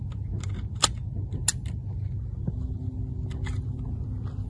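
Several small sharp metallic clicks from a handgun being handled and made safe, with two louder clicks about one and nearly two seconds in, over a steady low rumble; a faint steady hum comes in past the middle.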